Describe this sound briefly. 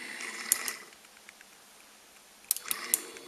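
Sliding gate's electric gear motor running on the test bench under a homemade H-bridge controller, with a steady hum and whine.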